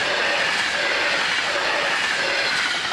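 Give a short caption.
NS double-deck electric passenger train passing over the level crossing.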